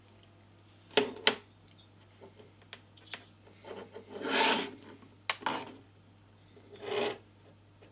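An Ethernet cable and its RJ45 plugs being handled. Two sharp plastic clicks come about a second in, then a few short rubbing, scraping noises as the cable is worked with both hands.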